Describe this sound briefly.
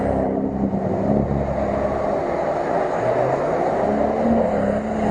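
Nissan Patrol's engine revving hard under load as the 4x4 ploughs through a deep mud-and-water crossing.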